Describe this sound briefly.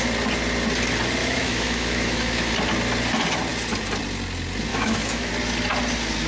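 Diesel engine of an XCMG mini excavator running steadily, with a tone that rises and falls a few times and several sharp knocks along the way.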